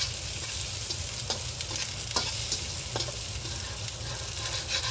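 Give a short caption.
Onions, ginger and garlic sizzling in hot oil in a cast iron wok while a metal wok spatula stirs and tosses them, its strokes scraping and clicking against the wok.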